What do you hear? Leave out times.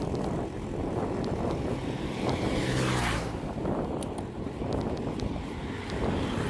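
Wind rushing over a chest-mounted phone microphone on a moving bicycle.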